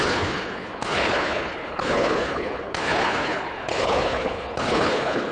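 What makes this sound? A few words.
slaps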